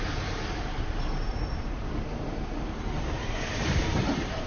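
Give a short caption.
Mercedes Sprinter camper van's engine and tyres, a steady low rumble heard from inside the cab as it drives onto a chain ferry's steel car deck.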